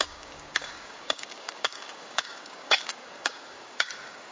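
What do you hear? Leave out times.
Axe chopping into an upright section of green log, hewing it to shape.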